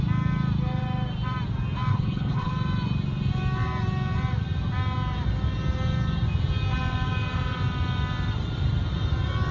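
Many horns tooting over and over at several different pitches, over the low rumble of a dense mass of motorbikes moving slowly.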